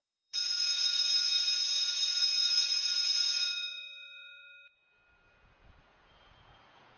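A school bell rings steadily for about three seconds, then stops, its tones fading out over about a second.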